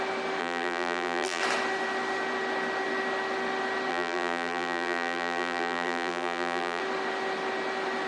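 Electric welder humming steadily while tack-welding steel fuselage tubes, with one short, sharp crackle about one and a half seconds in.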